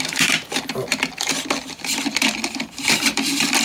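Hands handling a small plastic toy playset and figure: irregular clicks, taps and rustling scrapes of plastic, in several short bursts.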